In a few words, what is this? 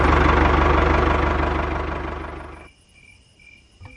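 hiss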